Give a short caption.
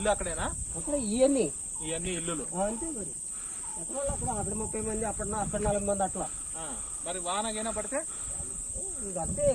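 Steady high-pitched drone of insects, unbroken under men talking.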